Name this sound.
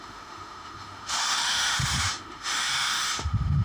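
electric motor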